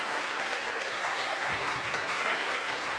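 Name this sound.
applause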